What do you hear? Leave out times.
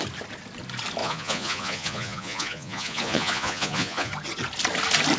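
German Shepherd splashing about in the water of a plastic kiddie pool: irregular splashes and sloshing throughout.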